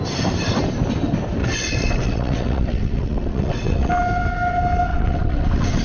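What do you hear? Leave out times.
Steady rumble and clatter of the Rajdhani Express running at speed, heard from inside the coach.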